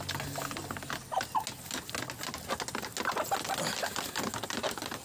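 Hens pecking feed from a wooden trough: rapid, irregular tapping of beaks on the wood and grain, with a few short clucks.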